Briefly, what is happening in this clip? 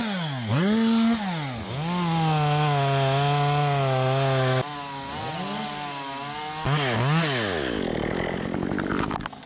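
Stihl two-stroke chainsaw cutting eucalyptus limbs, its engine revved up and down in quick repeated surges.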